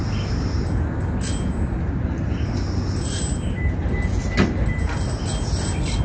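Outdoor street ambience: a steady low rumble of traffic, with two sharp clicks, one about halfway and one near the end.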